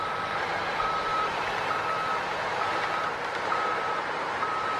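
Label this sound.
reverse alarm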